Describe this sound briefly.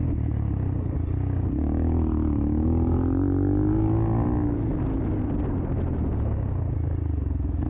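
Hero XPulse 200 motorcycle's single-cylinder engine heard from on board while riding a dirt trail. The revs rise and fall again and again as the throttle is worked.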